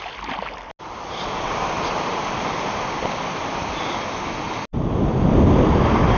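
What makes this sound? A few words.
wind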